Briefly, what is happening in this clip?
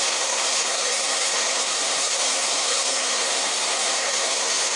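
Dumore 44 tool post grinder running at speed while its wheel is dressed with a diamond, together with a hoover extracting the dressing dust. The result is a steady high whine over a constant rush of air.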